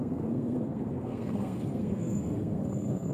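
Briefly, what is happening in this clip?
Motorcycle engine running under way, its note wavering slightly, with wind rushing over the microphone.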